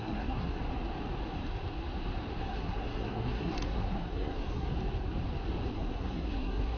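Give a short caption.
Steady rumble of wind and rolling noise from a moving bicycle on a paved road, heard from a bike-mounted camera.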